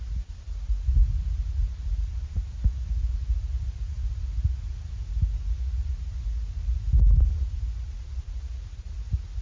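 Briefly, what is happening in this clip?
Low, throbbing rumble of wind and handling on a phone's microphone, with scattered dull thumps.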